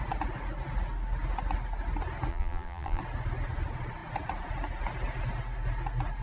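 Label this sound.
computer mouse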